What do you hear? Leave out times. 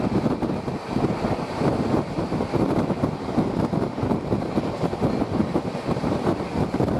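Express passenger coach running at high speed, about 127 km/h, heard at its open door: a steady rush of wheels on rail and wind with fast clickety-clack over the rail joints.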